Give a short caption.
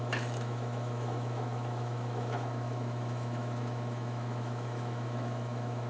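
Drill press running, its bit cutting into a 3/8-inch 4140 steel plate, with a steady motor hum.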